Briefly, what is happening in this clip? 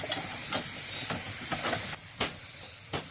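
Steady high-pitched hiss of forest insects.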